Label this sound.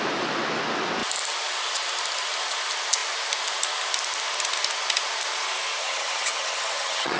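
piston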